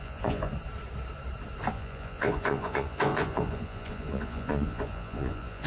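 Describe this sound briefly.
Scattered light clicks and knocks, coming in clusters, as a plastic grab handle and its mounting screws are worked into the van's roof headliner by hand.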